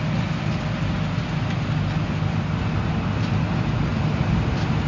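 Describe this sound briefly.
Tracked rice combine harvester running steadily while cutting and threshing: a continuous low engine drone with an even rushing noise from the machinery over it.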